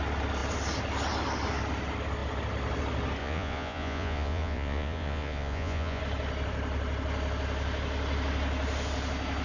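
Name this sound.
truck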